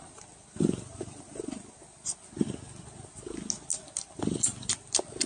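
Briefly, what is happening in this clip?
Don Sphynx kittens nursing.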